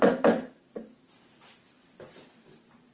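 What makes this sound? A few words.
food processor lid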